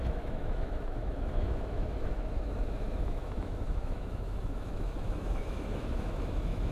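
Steady wind rush on a helmet microphone over a motorcycle engine running at speed while riding.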